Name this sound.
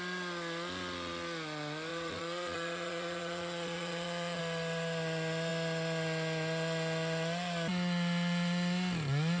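chainsaw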